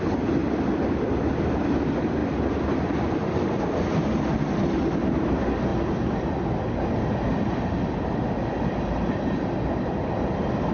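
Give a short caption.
Freight cars of a long train rolling past: a steady rumble and rattle of steel wheels on rail, with repeated clicks as the wheels cross rail joints.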